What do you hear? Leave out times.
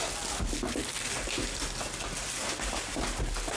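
Plastic shrink wrap and wrapped trading-card packs crinkling and rustling in bursts as a box of baseball cards is torn open and its packs handled.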